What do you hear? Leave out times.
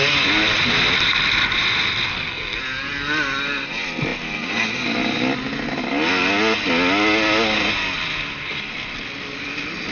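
Off-road motorcycle engines revving and shifting, their pitch climbing and falling again and again as they pass.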